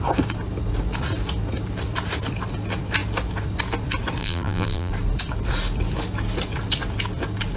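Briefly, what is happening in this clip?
Close-miked eating sounds.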